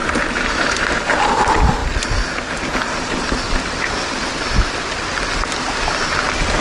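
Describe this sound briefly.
Bicycle being ridden off-road.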